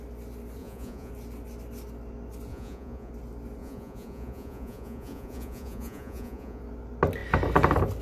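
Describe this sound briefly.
Gloved hands rubbing salt into the raw skin of a spatchcocked Cornish hen on a ceramic plate.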